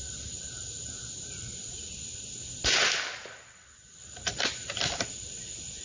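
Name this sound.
rifle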